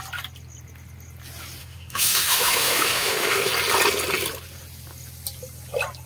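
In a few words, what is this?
water pouring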